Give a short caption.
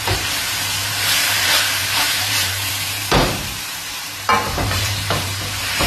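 Tonnarelli and wild broccoli sizzling steadily in a frying pan with added pasta water as they are stirred and tossed.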